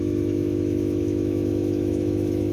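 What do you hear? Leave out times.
Aquarium pump humming steadily with water trickling in the tank.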